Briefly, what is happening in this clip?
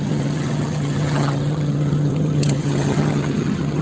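A steady low engine hum with the wash of surf and wind noise on the microphone.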